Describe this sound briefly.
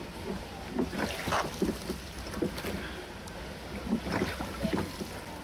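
Rowboat being rowed: the oars dip and pull through the water in a steady rhythm.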